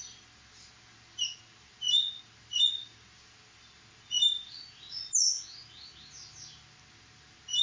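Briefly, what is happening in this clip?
A caged coleiro-baiano (yellow-bellied seedeater) singing short, quick phrases of high chirping notes, about a dozen of them with brief pauses between.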